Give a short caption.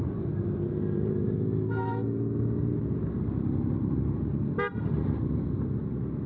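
A procession of motorcycles, Honda Valkyrie flat-six cruisers and V-twin cruisers, rides past at low speed one after another.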